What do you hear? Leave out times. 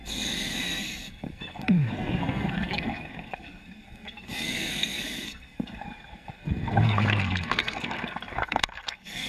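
Scuba diver breathing through a regulator underwater.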